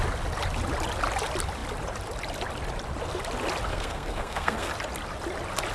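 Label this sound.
water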